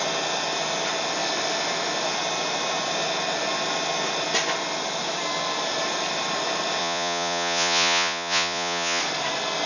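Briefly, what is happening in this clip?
Volvo high-reach demolition excavator working, its diesel engine and hydraulics giving a steady drone with a held whine.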